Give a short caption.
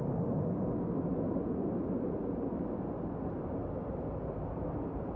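Jet noise from a Hawker Siddeley Nimrod's four Rolls-Royce Spey turbofans in flight: a steady, even sound that eases off slightly.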